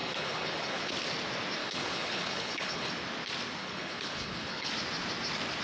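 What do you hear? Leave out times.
Wood being chopped by hand with a blade.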